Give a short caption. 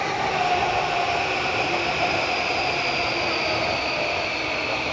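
JR E233-1000 series electric commuter train pulling away from the platform, its traction motors and inverter giving a steady electric whine over the rumble of the cars.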